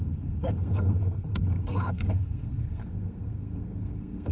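A steady low motor hum, with a few short knocks and rustles over it.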